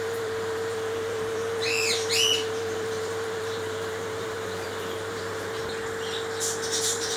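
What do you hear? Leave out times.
Birds giving high-pitched chirping calls in about five short bouts.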